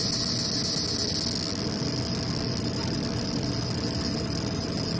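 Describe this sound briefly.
Laser engraving machine running as it burns a design into cork: a steady machine hum with a constant tone and a high whine.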